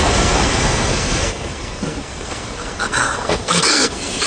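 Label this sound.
water eruption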